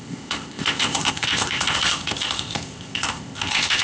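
Computer keyboard being typed on: a run of quick key clicks in uneven bursts, starting about half a second in.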